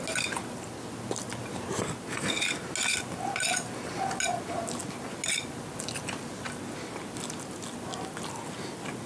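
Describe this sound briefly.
Close-up eating: a spoon and fork clink and scrape on a ceramic plate, amid close chewing of rice and tocino.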